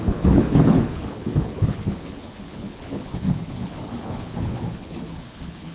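Thunderstorm: rolling thunder over steady rain, loudest in the first second, then easing off and dying away near the end.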